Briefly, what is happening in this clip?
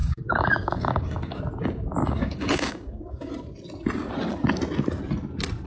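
Close-up wet clicking and smacking noises.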